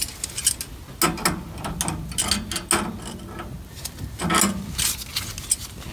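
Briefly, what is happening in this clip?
A metal wrench clicking and clinking irregularly against a black iron gas pipe fitting as it is set on the union nut and worked to loosen the gas piping.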